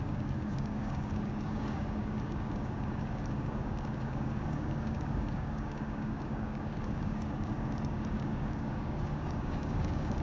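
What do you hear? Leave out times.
Car interior noise while driving.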